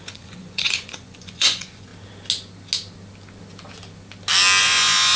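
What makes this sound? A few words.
electric trimmer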